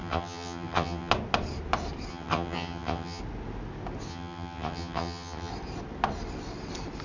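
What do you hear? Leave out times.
Stylus tapping and scratching on the glass of an interactive display during handwriting: a string of light, irregular clicks.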